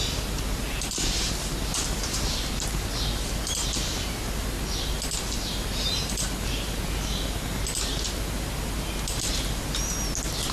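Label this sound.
mouse click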